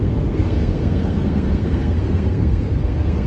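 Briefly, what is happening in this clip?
Freight train of tank cars and covered hoppers rolling past.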